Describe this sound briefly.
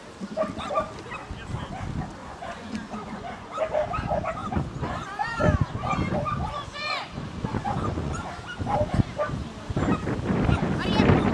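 A small terrier barking in short, repeated yaps as it runs, with a person's calls mixed in.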